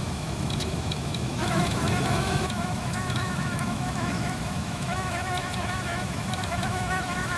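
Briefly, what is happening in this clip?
Green-eyed flower bees buzzing in flight.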